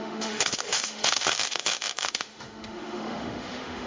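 A 120-amp electric welder crackling in a run of short bursts from about half a second to two and a half seconds in, tack-welding overlapped pieces of a sheet-metal pan together in a few spots.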